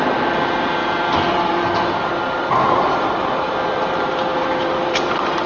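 Hydraulic double-ram metal baler running: a steady hum from its pump and motor, with a sharp metal clank about two and a half seconds in and a few lighter clicks near the end.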